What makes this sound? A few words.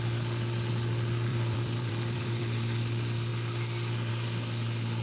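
fire pump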